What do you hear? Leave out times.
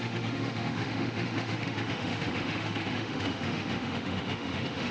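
Mini modified pulling tractor's engine running steadily at idle.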